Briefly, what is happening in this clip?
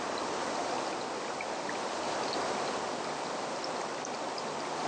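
Steady rush of flowing water, with a few faint short ticks scattered through it.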